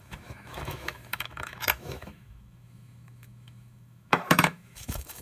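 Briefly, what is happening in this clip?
Close handling noise of small hard objects and packing material.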